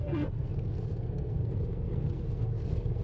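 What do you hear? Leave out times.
Car running and driving on a wet road, heard from inside the cabin: a steady engine and tyre noise.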